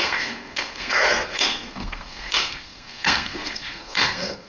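A run of about seven sharp, short snapping clicks, spaced roughly 0.8 seconds apart, in a fairly even rhythm.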